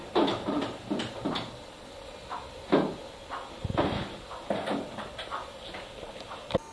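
Scattered light knocks and clicks at irregular intervals, with one sharp click near the end.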